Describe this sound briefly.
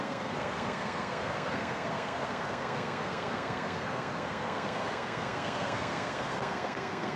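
Ocean surf breaking and washing through the shallows.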